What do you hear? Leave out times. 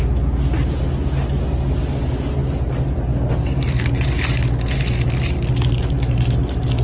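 A steady low hum.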